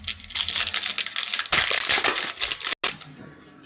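Foil trading-card pack crinkling and cards being handled: a rapid run of crackly clicks and rustles, densest in the middle and thinning out near the end.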